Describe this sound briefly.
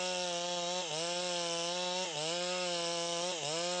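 Chainsaw at high revs ripping lengthwise through a sengon (albizia) log to cut boards.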